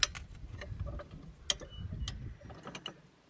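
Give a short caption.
Hi-Lift jack clacking as its handle is pumped, raising a sand-bogged Land Rover Defender: a string of sharp, irregularly spaced metallic clicks over a low rumble.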